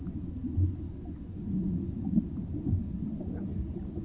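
Underwater ambience track: a steady low rumble with faint warbling tones running through it.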